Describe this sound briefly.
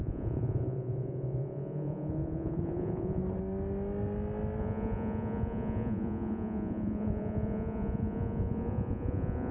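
Honda CBR1000RR sportbike's inline-four engine running at a steady cruise under wind rush over the mount-camera mic.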